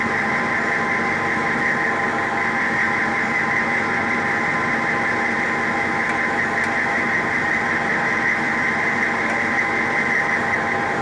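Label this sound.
lathe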